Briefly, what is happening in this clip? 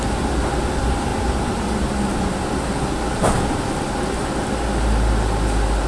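CAF SRV-1 light rail car heard from the cab, slowing to a halt: a steady low rumble and hum.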